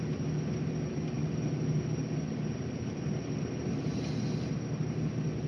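Passenger catamaran ferry under way at sea: a steady, loud low drone from the engines with an even hiss of water and air over it.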